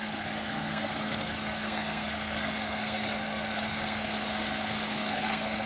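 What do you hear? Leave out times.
Small garden waterfall splashing steadily into a pond, over a constant low electric hum.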